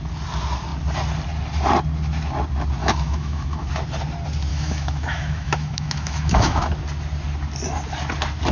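Scuffing, rustling and light knocks of someone moving around under and beside a car, with one loud knock about two-thirds of the way through, over a steady low hum.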